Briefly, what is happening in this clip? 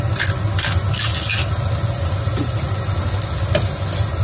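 Julienned carrots sizzling as they are stir-fried in a nonstick frying pan, with a plastic slotted spatula scraping and clicking against the pan many times.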